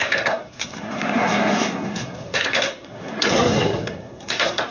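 Metal latch on a wooden horse-stall door being worked by hand: a string of metallic clicks and rattles with knocks against the wooden door.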